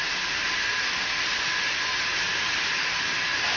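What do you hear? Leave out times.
Wire netting machinery running: a loud, steady hiss-like mechanical noise with a few faint high steady tones in it.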